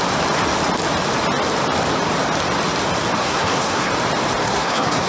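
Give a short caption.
Steady rain falling.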